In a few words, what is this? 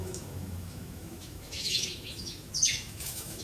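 bird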